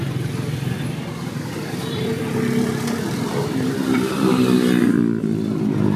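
Motorcycle engine running in busy street traffic, its note climbing from about two seconds in and easing off around five seconds.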